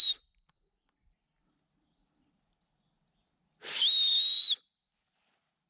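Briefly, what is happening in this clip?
A person whistling with the lips to call a dog back.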